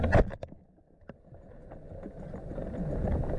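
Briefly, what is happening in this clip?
Underwater sound picked up by a diver's action camera: water rushing and gurgling around the housing, with scattered sharp clicks and knocks.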